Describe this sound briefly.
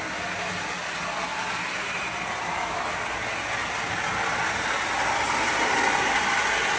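Lionel No. 51 Navy Yard switcher running along three-rail toy train track with its motor and gears making a loud, steady noise, a sign the locomotive badly needs lubrication.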